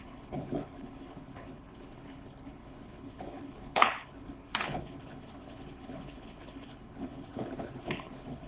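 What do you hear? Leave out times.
Metal spoons clinking and scraping against a ceramic bowl as ingredients are spooned in and mixed, in short irregular clusters of clinks.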